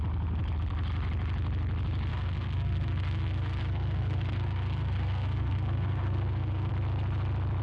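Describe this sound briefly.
Antonov An-2 biplane's nine-cylinder radial engine running with its propeller turning.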